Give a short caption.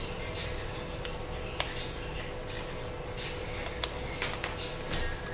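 Sony VPL DX102 projector's plastic parts being handled and fitted together by hand: a few sharp clicks and knocks.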